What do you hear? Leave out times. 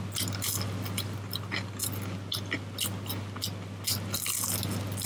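Close-up chewing and biting into a crisp piece of battered fried fish.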